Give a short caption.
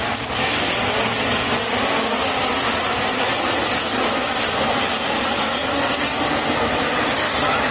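Several midget race cars running at racing speed around a dirt oval: a continuous loud engine blare, with the engine notes wavering as the cars pass.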